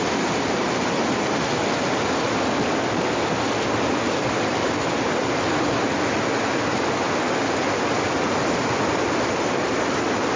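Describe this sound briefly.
Swift river rapids rushing steadily over large boulders, an even churning of white water all around the boat.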